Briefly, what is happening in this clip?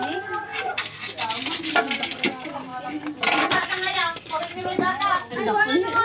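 Background voices talking, children among them, over scattered clanks and knocks of fish being handled in a metal basin.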